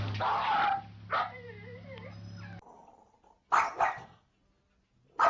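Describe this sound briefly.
A cat and a small dog fighting: a few short yaps.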